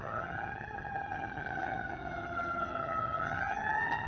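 Emergency vehicle siren in a slow wail: one tone that slowly falls, rises again about three and a half seconds in, then begins to fall once more.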